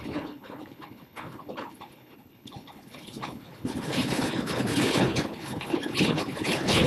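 Clattering and rattling of furniture and loose objects, with many small knocks and scrapes, growing louder about three and a half seconds in.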